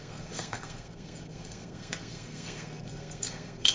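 Scattered light clicks and crackles of plastic water bottles being handled and their caps twisted, with a sharper click just before the end, over a low steady hum.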